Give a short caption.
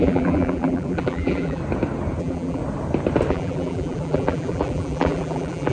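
New Year's fireworks going off.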